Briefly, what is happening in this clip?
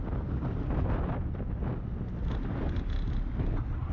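Wind buffeting the microphone of a camera carried on a moving bicycle: a loud, steady low rumble that rises and falls without a break.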